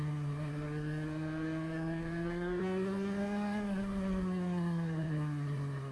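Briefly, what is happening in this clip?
Suzuki GSX-S1000 GT's inline-four engine through a Yoshimura R77S slip-on exhaust, pulling and easing off on a winding climb. Its pitch rises and falls.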